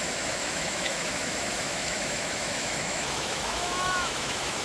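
Steady rushing noise of running water, with a faint held call from a voice briefly about four seconds in.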